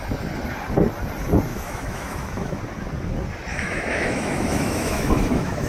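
Wind rumbling on an action camera's microphone, with surf washing on the shore. There are two brief thumps between one and two seconds in, and a hiss swells about four seconds in as a wave breaks.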